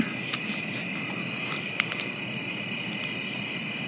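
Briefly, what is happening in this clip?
Steady night chorus of crickets and other insects, several high-pitched trills layered together without a break.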